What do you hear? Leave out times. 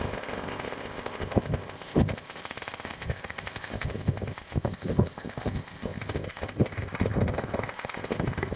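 A paramotor (motorised paraglider) engine running, with gusty wind buffeting the microphone.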